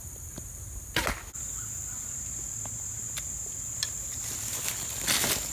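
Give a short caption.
A Browning Micro Midas compound bow shooting field-tipped arrows, heard as a series of sharp cracks spaced irregularly. A steady high insect drone runs underneath and breaks off at each edit.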